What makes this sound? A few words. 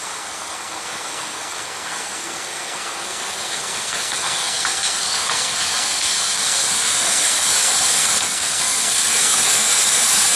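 steam train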